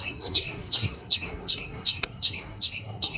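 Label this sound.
vegetable peeler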